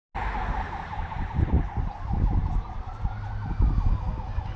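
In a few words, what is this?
siren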